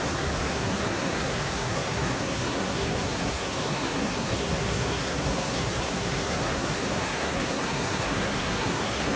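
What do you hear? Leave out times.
Steady, loud rushing roar of an Ilyushin Il-76 transport aircraft in flight, a constant wash of engine and airflow noise that does not rise or fall.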